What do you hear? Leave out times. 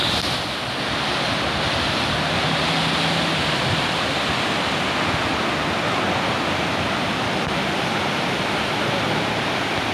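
Fast, muddy mountain river rushing below a bridge: a steady, loud roar of water.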